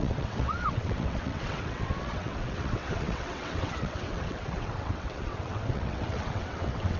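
Black Sea surf washing and churning in the shallows, with wind buffeting the microphone in a steady low rumble.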